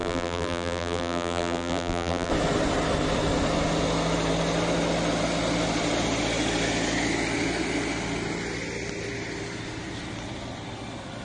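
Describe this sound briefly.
New Holland TD590 tractor engine running steadily.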